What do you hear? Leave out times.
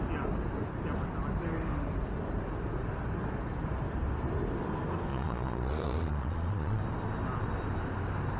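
Steady low rumble of wind and road noise from a moving bicycle.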